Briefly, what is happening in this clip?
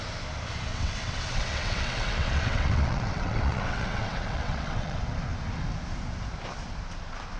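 A pickup truck's engine pulling away and driving past close by.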